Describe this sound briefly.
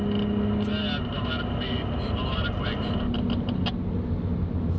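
Car engine heard from inside the cabin, rising in pitch as the car accelerates, with several upshifts where the pitch drops suddenly.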